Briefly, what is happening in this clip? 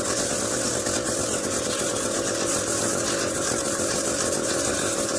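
Small air compressor running steadily to feed an airbrush, with the hiss of air and paint spraying from the airbrush.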